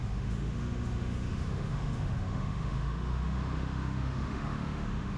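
A car's engine running close by in slow street traffic, a loud steady low rumble.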